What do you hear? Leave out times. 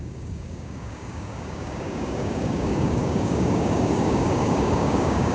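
Ocean surf breaking and washing up a sandy beach in slow surges of rushing foam.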